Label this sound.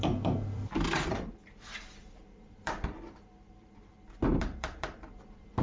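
plastic bucket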